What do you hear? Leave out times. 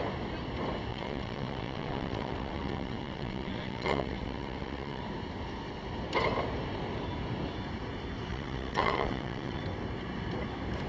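Diesel engine of a mobile crane running steadily while it lowers a heavy load, with wind on the microphone. About seven short knocks come at irregular intervals.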